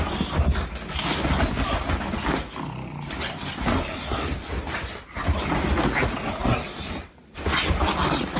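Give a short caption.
A pug making its dog noises while playing on a bed, with irregular rustling and soft thumps of the bedding.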